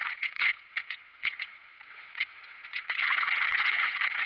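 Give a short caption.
Fast-flowing river water splashing and sloshing over a camera held at the water surface, in irregular bursts over a faint steady rush of water.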